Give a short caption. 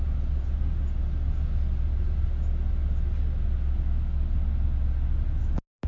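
Steady low rumble of a vehicle driving through traffic.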